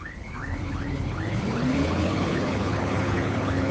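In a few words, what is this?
diesel engine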